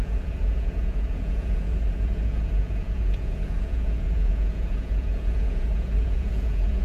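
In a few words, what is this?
car engine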